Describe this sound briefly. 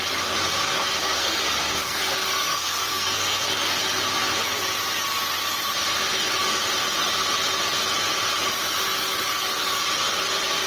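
Large vertical band saw running and cutting through timber boards: a steady hiss of the blade in the wood over the constant hum of the machine.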